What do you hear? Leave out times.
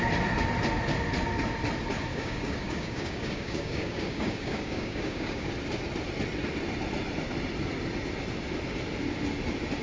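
A freight train passes close by. Electric locomotive EU43-006 goes by first.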